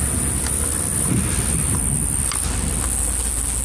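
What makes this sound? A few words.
insects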